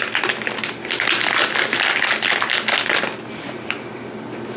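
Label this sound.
wrapper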